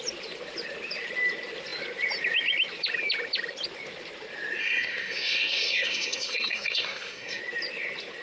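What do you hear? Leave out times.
Several songbirds singing and calling at once, with many short chirps and quick trills coming and going, over a steady low rush of flowing water from a brook.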